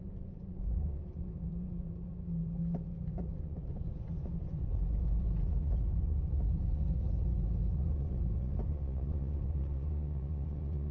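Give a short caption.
Truck engine heard from inside the cab, running steadily with a low drone.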